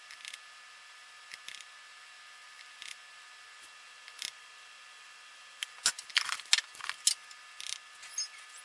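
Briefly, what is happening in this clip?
A small metal spoon clicking and tapping against jars of dye powder as the powder is scooped out and spread over the shirt. The taps are scattered.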